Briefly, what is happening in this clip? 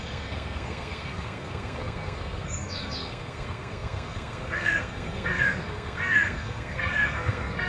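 Birds singing and calling by a river: short chirps and falling whistles.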